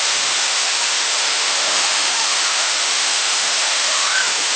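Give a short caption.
Véu da Noiva waterfall, a tall cascade falling over rock, rushing with a steady, loud hiss of falling water close by.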